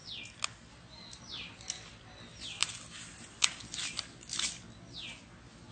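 Small birds chirping with short, quickly falling calls, over sharp snaps and crackles from a wood fire.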